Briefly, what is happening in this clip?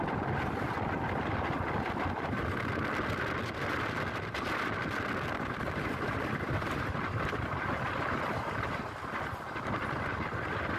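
Passenger train running at speed, heard from a coach window: a steady rolling noise of wheels on rail.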